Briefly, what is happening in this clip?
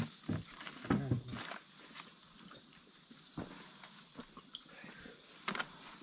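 Chorus of night insects such as crickets, a steady high-pitched drone, with scattered short knocks and taps nearby.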